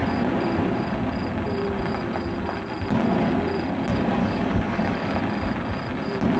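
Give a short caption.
Aerial firework shells bursting, heard from afar.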